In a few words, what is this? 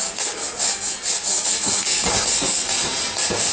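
baby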